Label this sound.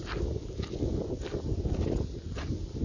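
footsteps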